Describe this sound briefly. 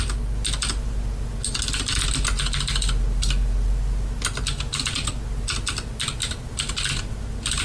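Computer keyboard typing in quick bursts of keystrokes broken by short pauses.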